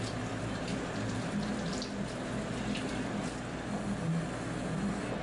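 Kitchen faucet running steadily as a spoon is washed under it with a dish sponge, with a few light clicks.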